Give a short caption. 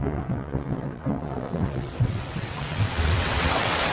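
Thunder rumbling with a few sharp cracks.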